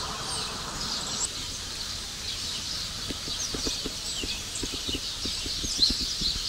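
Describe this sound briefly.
Several small birds chirping and twittering in quick, overlapping short calls.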